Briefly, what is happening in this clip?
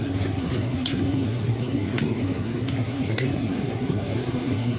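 A fork and soup spoon clicking and scraping against a bowl of meatball noodle soup while eating.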